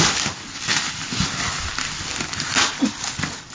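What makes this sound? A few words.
bubble wrap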